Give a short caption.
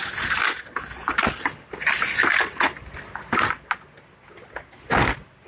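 Cardboard packaging and plastic wrap being handled: rustling and scraping broken by several sharp knocks.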